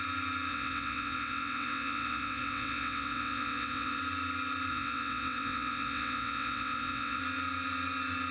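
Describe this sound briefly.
DJI F550 hexacopter's brushless motors and propellers running loud and close, heard from a camera mounted on the frame, holding one steady pitch made of several tones.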